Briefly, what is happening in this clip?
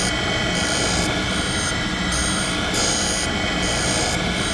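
Surface grinder running dry: the motor's steady hum and the wheel grinding hardened steel, with a high hiss that comes and goes at a regular pace as the reciprocating table carries the work past the wheel, which is just touching off.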